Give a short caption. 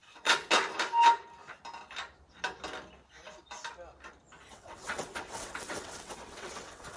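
Aluminium extension ladder clanking and rattling as it is handled.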